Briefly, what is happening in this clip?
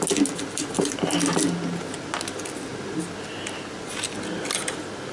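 Light metallic clicks and taps from a two-stroke moped engine being taken apart by hand: the removed aluminium cylinder and the piston and studs on the crankcase knocking together.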